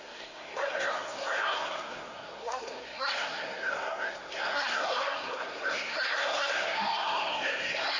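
Several voices calling out in a large gym hall, heard at a distance and coming in short stretches, with a few faint knocks.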